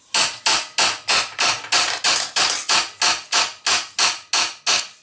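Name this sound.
meat mallet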